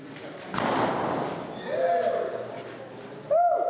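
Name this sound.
balloon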